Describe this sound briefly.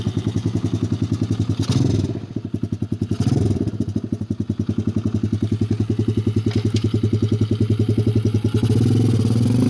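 125cc pit bike's single-cylinder four-stroke engine starting up and idling steadily.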